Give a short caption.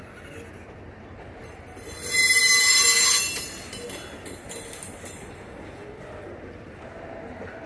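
Freight train of covered grain hopper wagons rolling past with a steady low rumble.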